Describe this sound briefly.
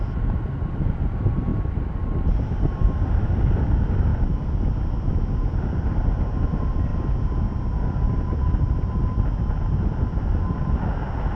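Airflow buffeting the camera's microphone in flight.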